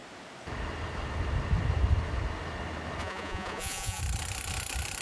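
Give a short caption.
Heavy truck engine running at idle, a steady low rumble.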